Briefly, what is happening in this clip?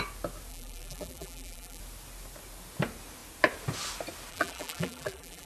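Scattered light metallic clicks and taps, a dozen or so at uneven intervals, as small steel parts are handled and set into an aluminium ZA50 moped engine case half.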